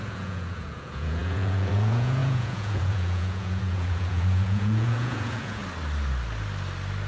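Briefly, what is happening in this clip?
Land Rover Defender's engine revving up and down under load as it churns through a deep mud puddle, with mud and water sloshing around the tyres.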